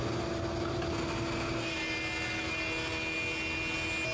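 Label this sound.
thickness planer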